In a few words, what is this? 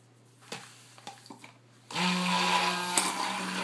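blender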